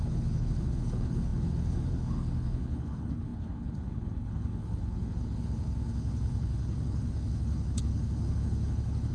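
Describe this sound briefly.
Volvo B11RT coach's 11-litre straight-six diesel engine and road noise heard from inside the passenger saloon at speed.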